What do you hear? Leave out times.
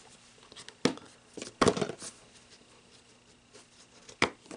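Ruger molded plastic pistol case being handled and opened.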